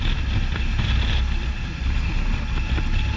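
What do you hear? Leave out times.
Can-Am Spyder ST Limited's V-twin engine running steadily while riding, with a deep, even rumble of wind on the microphone.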